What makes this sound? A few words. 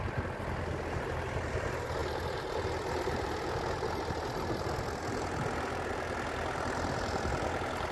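tractor engine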